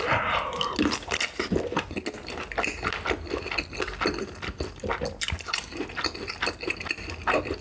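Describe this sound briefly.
Close-miked chewing of a mouthful of instant noodles: a steady, irregular run of soft wet smacks and small crunches.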